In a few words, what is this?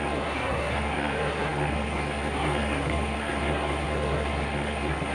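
jet airliner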